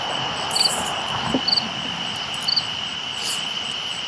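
Night insects: crickets keep up a steady high trill, and another cricket gives short chirps about once a second.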